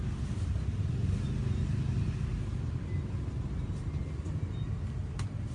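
Steady low background rumble, like nearby road traffic, with a faint click near the end.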